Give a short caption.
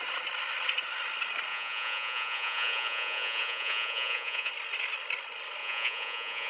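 Crawler bulldozer at work: steady metallic clatter and squeal of its steel tracks over the running diesel engine.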